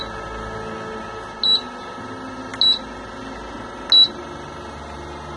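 Air-conditioner indoor unit's control board giving four short high beeps at uneven intervals, each acknowledging a button press from its infrared remote: the repaired remote's signal is being received. A steady low hum runs underneath.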